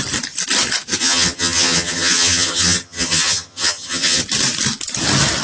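Clear plastic packaging bag crinkling and rustling as it is pulled open and handled, in quick irregular crackles; the sound cuts off suddenly near the end.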